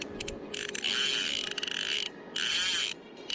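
Fly reel's ratchet drag buzzing in three spurts, one of about a second and a half and two shorter ones, after a few quick clicks. This is the reel working against a hooked coho salmon during the fight.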